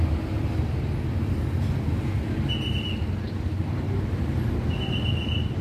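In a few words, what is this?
street ambience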